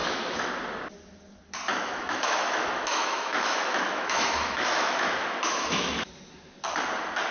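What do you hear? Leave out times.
Table tennis rally.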